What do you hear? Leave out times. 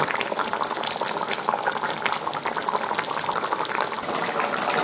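Thick fish curry simmering in a pot, a steady dense bubbling with many small pops.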